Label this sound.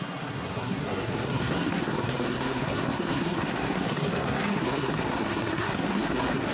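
boat engine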